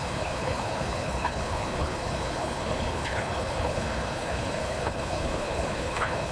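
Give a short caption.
Squid pieces deep-frying in a wok of hot oil: a steady sizzle, with scattered sharp pops and ticks.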